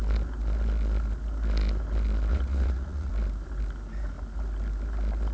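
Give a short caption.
Low wind rumble on the microphone and road vibration from a mountain bike rolling along a paved lane, with a few short clicks and rattles from the bike.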